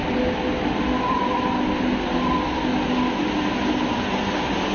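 A vehicle running steadily: a loud, even rumble with several steady humming tones over it.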